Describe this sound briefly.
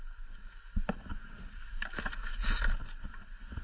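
Wind buffets the microphone with a steady low rumble. Over it come several bursts of quick strokes and crackling as a hand pruning saw cuts through dry dead palm fronds and fibre.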